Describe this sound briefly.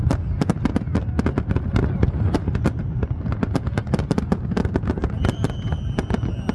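Fireworks display, a dense run of rapid cracks and bangs over a low rumble.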